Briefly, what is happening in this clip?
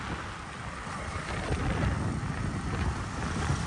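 Small motorcycle engine running as it rides along, with wind buffeting the microphone.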